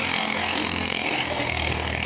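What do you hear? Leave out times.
Massey Ferguson tractor's diesel engine running steadily under load as it pulls a tine cultivator through the soil.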